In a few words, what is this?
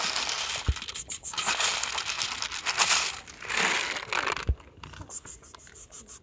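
plastic packaging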